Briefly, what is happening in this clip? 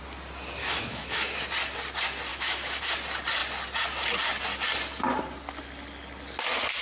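Hand saw cutting through a wooden branch.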